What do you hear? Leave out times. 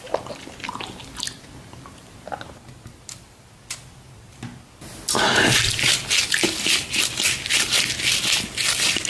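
Close-miked ASMR eating sounds.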